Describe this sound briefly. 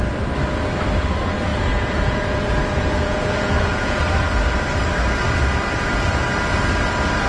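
Street traffic with a steady low rumble. A city bus alongside gives a whine that holds steady.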